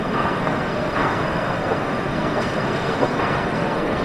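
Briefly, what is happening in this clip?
Steady din of a factory workshop floor: a dense mix of machinery and work noise with scattered faint clicks and knocks.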